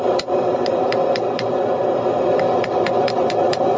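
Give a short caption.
Hand hammer striking a hot steel bar on an anvil, many quick blows in runs, over a steady rushing noise.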